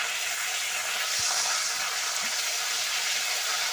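Bay leaves and cumin seeds sizzling in hot oil in an aluminium kadai, a steady frying hiss, with a metal spatula stirring and knocking against the pan a few times.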